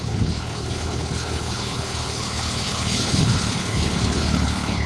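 Small commuter motorcycle engine running steadily as the bike splashes through shallow water, growing louder as it approaches.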